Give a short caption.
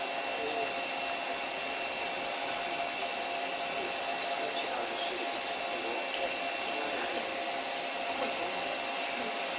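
Doosan CNC lathe running with its spindle at about 700 rpm: a steady machine hum and hiss with several steady whining tones. The spindle is slowed to this speed so the grooving tool's tip is not broken while it is touched off on the turning workpiece.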